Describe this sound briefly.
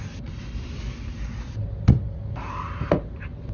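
Sink cleaning.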